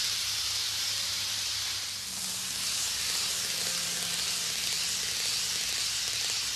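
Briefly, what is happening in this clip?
N-gauge model train, a ten-car Tokyu 5050 series 4000 subseries set, running on its track: a steady high hissing whir of wheels on the rails and the motor, with a low hum beneath. It grows louder several times as the cars pass close by and fades in between.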